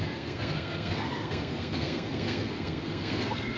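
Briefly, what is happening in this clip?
A children's amusement-park ride train running, heard from inside its carriage: a steady rumble with a light, regular clatter and rattle of the moving car.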